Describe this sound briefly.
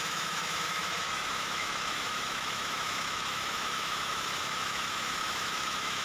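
Large sawmill band saw running steadily while a log is ripped lengthwise into a slab: a continuous machine drone with a steady whine.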